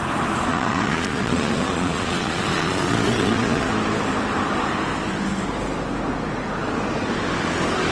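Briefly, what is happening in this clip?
Diesel coach buses driving past in road traffic.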